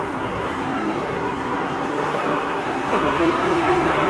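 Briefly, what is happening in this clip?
Tractor engine running steadily while digging.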